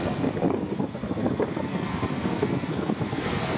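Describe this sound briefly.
Wind buffeting the microphone over small waves breaking and washing up the shore, a steady rushing noise throughout.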